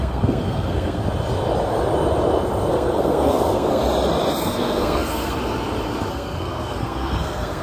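Main battle tank driving through snow: a loud, steady engine and track noise that swells around the middle as the tank passes close by.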